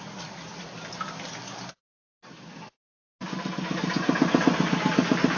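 A low steady hum with faint water splashing. After a brief cut, from about three and a half seconds in, a louder engine runs with an even chugging of about six pulses a second.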